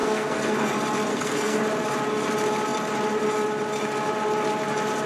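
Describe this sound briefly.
Forage harvester chopping standing corn for silage, running at a steady working speed: an even mechanical drone with a constant whine that does not change.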